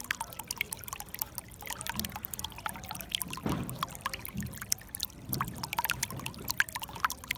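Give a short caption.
Shallow running water trickling and babbling, a steady wash dotted with many small splashes and bubbling clicks.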